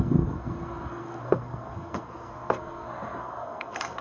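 A screen door being opened and passed through: three sharp clicks about a second apart over a steady low hum.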